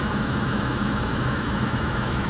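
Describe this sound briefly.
Hot air rework station blowing a steady hiss onto an iPad's TriStar charging chip, reflowing the solder under the newly placed chip.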